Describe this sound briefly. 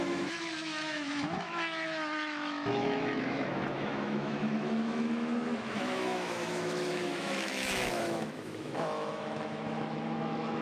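Historic DTM touring cars and DRM racing cars passing at speed, their loud engines rising and falling in pitch through gearshifts. One pass follows another, and the sound jumps abruptly between them a few times.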